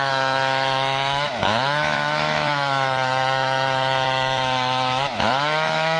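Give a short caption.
Small Maestro chainsaw ripping lengthwise through a coconut palm log at full throttle.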